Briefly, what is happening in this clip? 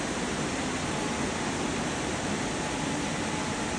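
Air blowers of a rollover car wash dryer running with a steady loud rush.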